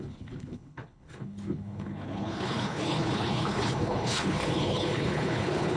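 Workshop dust extractor starting up about one and a half seconds in and then running steadily, its hose sucking MDF dust out of the shroud of a concealed-hinge drilling jig. A few knocks from the hose being handled come before it starts.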